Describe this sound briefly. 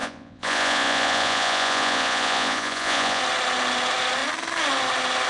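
Xiaomi Mijia Tonfon 12V cordless drill in hammer mode boring into a masonry wall with an 8 mm bit.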